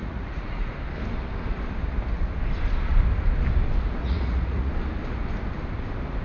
中山區正守里, Taipei City - walking in the Street
walking in the Street, Birds sound, Traffic Sound
Please turn up the volume a little. Binaural recordings, Sony PCM D100+ Soundman OKM II
Taipei City, Taiwan